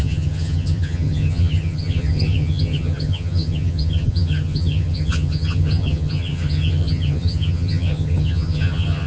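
A bird chirping faintly in a long, even run of short falling notes, about three a second, over a low rumble. A brief low thump about four seconds in.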